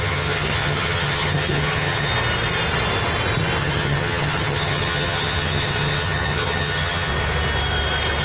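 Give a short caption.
Aircraft passing overhead.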